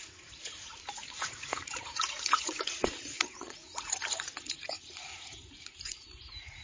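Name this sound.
water splashing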